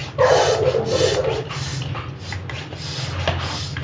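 Air being pushed through a small green hand pump into an inflatable rubber cushion: one long breathy puff about half a second in, then fainter hissing with a few small clicks as the cushion slowly fills.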